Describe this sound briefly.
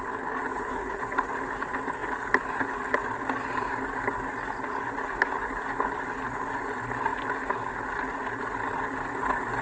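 Steady riding noise from a bicycle on a dirt trail.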